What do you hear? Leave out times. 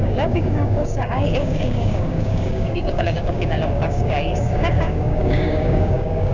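City bus running through traffic, heard from inside the passenger cabin: a steady low engine and road rumble, with a rising whine over the last part as the bus gathers speed.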